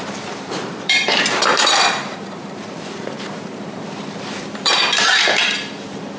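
A bread knife and a freshly cut crusty focaccia being handled on a wooden board. There are two short bursts of clatter and crust crackle, about half a second in and about four and a half seconds in.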